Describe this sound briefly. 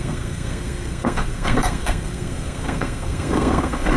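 Four electric fans running together at medium speed: a Lasko high-velocity floor fan and Lasko, Pelonis and vintage Holmes box fans, giving a steady rush of air with a faint hum. Over it come scattered knocks, clicks and bursts of rustling as someone moves about on a bed.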